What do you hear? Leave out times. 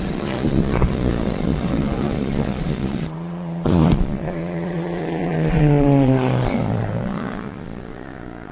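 Air-show pyrotechnic explosions going off.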